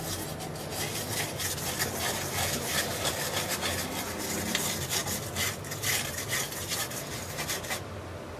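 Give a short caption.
Toothbrush scrubbing the solder side of a receiver's circuit board with rosin dissolved in thinner, a quick rasping back-and-forth scrub.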